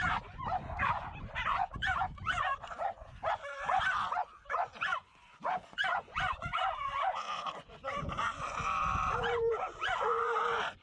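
Mink-hunting dogs barking and yelping excitedly, several at once in quick overlapping barks. Near the end this turns into a run of drawn-out whining yelps about once a second.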